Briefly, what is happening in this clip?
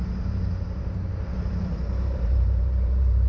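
MAN truck's diesel engine running while driving, a steady low drone picked up from atop the cab.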